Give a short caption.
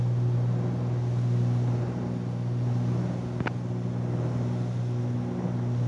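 Cessna 310Q's twin Continental six-cylinder engines and propellers droning steadily in flight.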